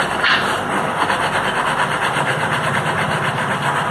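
Glass baking dish of cake batter being rapidly shaken and tapped on a stone countertop to level the batter: a steady, fast rattle, with a sharper knock about half a second in.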